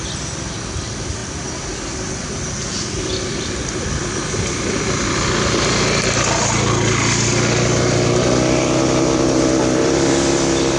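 A motor vehicle's engine nearby, growing louder to a peak about six and a half seconds in as it passes, then running on steadily.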